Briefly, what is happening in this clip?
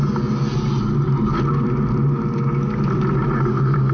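Mazda Miata's four-cylinder engine driven hard on an autocross run, heard from inside the open cockpit, revs climbing and dropping as the driver accelerates and lifts.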